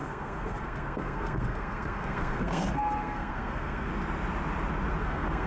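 Steady low rumble of a car engine idling, heard from inside the cabin, with a few faint knocks.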